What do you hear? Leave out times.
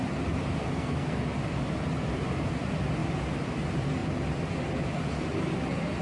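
Steady low background hum with an even noise over it, unchanging throughout.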